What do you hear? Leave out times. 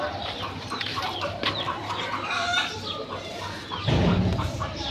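Chickens clucking again and again in short calls.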